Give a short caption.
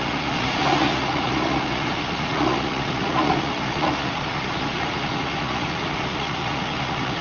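Diesel engine of heavy earthmoving machinery running steadily.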